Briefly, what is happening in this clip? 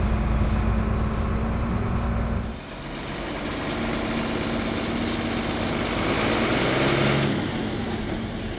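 Mercedes-Benz Zetros truck's diesel engine running in first gear, heard from inside the cab.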